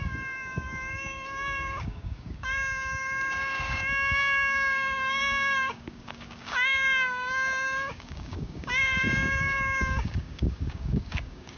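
Tabby-and-white feral cat meowing loudly for attention: four long, drawn-out meows, the second the longest at about three seconds, each holding a fairly steady pitch. Low rumbling and a few soft thumps of handling noise lie underneath, with the thumps near the end.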